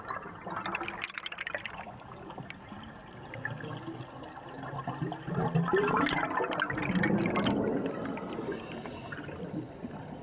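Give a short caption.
Scuba breathing heard underwater.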